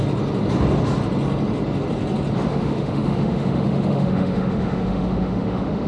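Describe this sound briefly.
Steady low engine hum of a vehicle running in a city street.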